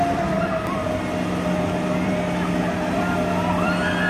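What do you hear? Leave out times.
Drive machinery of a tower thrill ride running: a steady low hum with higher whining tones that slide slowly in pitch.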